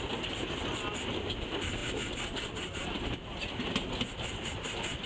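Steam locomotive running, heard from inside its cab: a loud, steady mechanical din with a fast run of regular clicking.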